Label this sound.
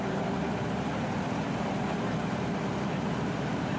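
fire engine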